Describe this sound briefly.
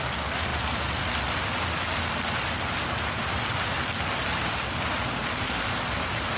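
Plaza fountain jets splashing steadily into the pool, an even rain-like patter of falling water.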